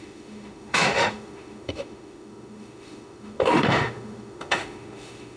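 Cooking pot and kitchenware clattering as the pot is set on the stove: a clank about half a second in, a louder rattle of several clanks near the middle, and a small knock shortly after.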